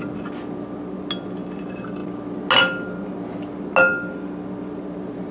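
Metal teaspoon clinking against the rim of a bowl, knocking off the chalazae lifted from raw egg yolks. There is a faint tap, then two sharp clinks about a second and a quarter apart, each ringing briefly.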